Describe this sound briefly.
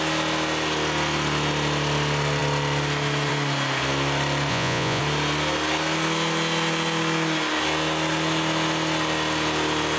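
Honda Vario scooter's single-cylinder four-stroke engine idling.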